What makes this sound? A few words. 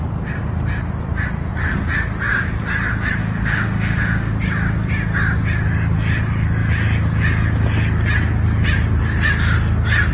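bird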